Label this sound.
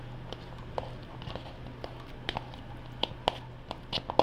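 spoon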